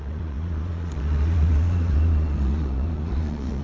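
A low rumble that swells to its loudest around the middle and then eases off, like a vehicle passing.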